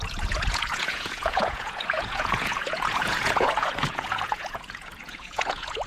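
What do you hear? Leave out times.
Water splashing and trickling as a coracle is paddled along.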